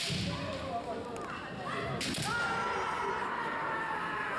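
Bamboo shinai strikes cracking sharply on kendo armour near the start and about two seconds in, followed by a long drawn-out kiai shout from a fencer.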